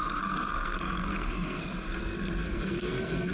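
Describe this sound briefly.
N-scale Minitrix class 225 model diesel locomotive running past, its built-in sound decoder playing a diesel engine sound over the whir of its motor and wheels on the track, with scattered clicks.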